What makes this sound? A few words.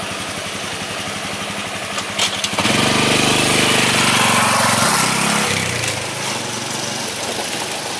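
motorcycle engine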